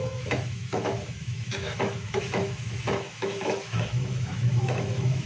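A spatula stirring soya chunks in oil in a non-stick frying pan, giving irregular knocks and scrapes against the pan, over a steady low hum.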